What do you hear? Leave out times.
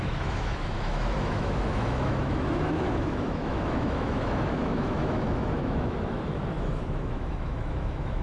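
City road traffic heard while driving: a steady rumble of engine and tyre noise.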